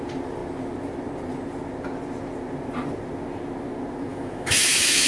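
JR East 115 series electric train standing at the platform, its onboard equipment giving a steady hum. Near the end, a sudden loud hiss of compressed air being let out of its air system.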